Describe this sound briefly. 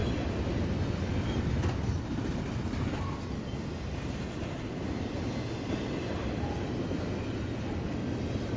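Double-stack intermodal container train rolling past: a steady low rumble of steel wheels on rail and well cars, with faint occasional clicks.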